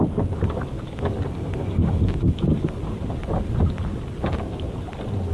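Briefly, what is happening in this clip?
Wet fishing net being hauled hand over hand over the side of a small boat: irregular splashes, drips and rustles of the net coming out of the water, with wind rumbling on the microphone.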